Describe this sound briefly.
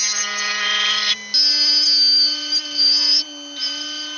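Metal lathe running.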